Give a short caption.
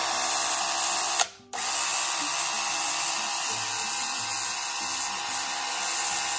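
Beaulieu 4008 ZM4 Super 8 movie camera's motor running with a steady mechanical noise.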